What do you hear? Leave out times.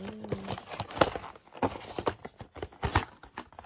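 Irregular knocks, taps and clicks of objects being handled, with light rustling.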